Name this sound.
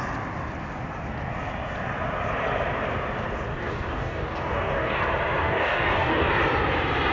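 jet airliner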